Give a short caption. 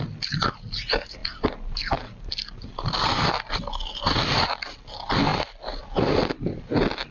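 Close-miked crunching of powdery white ice being bitten and chewed: a dense, continuous run of crisp crunches.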